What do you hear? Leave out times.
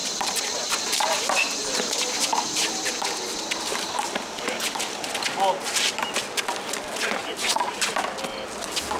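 One-wall handball rally with a big blue rubber ball. The ball is smacked by hand and slaps off the wall again and again, while sneakers scuff across the court.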